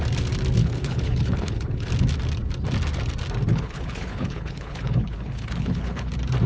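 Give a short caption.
Rain pattering on a car's windshield and roof, heard from inside the cabin, with many scattered ticks of drops. Underneath is a steady low rumble of the engine and tyres from the moving car.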